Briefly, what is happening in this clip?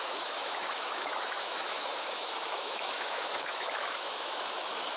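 Shallow mountain river rushing steadily over stones, heard from within the current.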